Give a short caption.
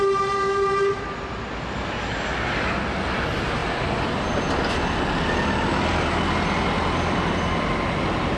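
Road traffic with double-decker buses passing through a junction.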